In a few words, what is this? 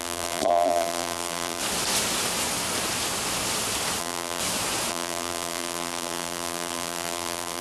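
knock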